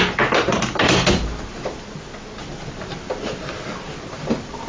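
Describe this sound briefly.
A run of sharp clicks and small knocks from things being handled on a wooden tabletop.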